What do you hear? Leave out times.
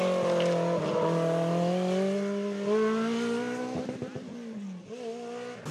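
Peugeot 205 T16 Group B rally car's turbocharged four-cylinder engine revving hard, its note climbing and dropping in pitch again and again as it accelerates and changes gear on several runs past.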